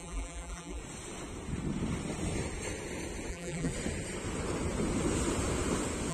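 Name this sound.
sea waves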